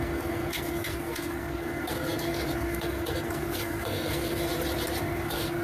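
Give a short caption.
Beaten eggs sizzling in hot oil in a steel wok, with a metal spatula scraping and clicking against the wok as the egg is scrambled, over a steady hum.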